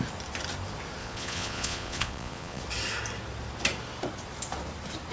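Scattered sharp metallic clicks and clinks of a ratchet and socket extension working on the spark plugs of a Chevy small-block V8.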